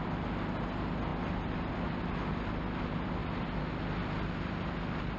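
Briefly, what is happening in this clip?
Motorcycle engine running steadily at cruising speed, heard under heavy wind and road rush on the helmet-mounted action camera's microphone.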